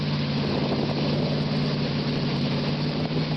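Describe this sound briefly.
Chevy pickup truck's engine held at steady high revs under full throttle while its 35-inch mud tires spin and churn through deep mud and water. The truck is bogged down and the wheels are cutting to drive it out.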